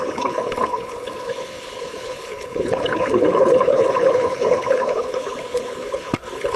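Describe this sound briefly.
Scuba regulator breathing heard underwater.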